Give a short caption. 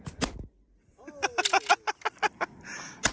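Pistol-grip pump-action shotgun fired.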